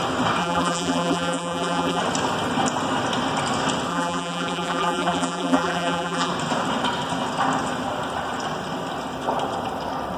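Recorded sound of steady rain with scattered drop ticks, played as the soundtrack of a rain-themed classical Chinese dance.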